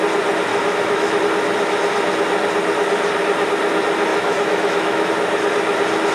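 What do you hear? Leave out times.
1952 Monarch Series 60 engine lathe running steadily with a constant drone and a couple of held tones, its tool taking a taper cut under the power compound (angular) feed.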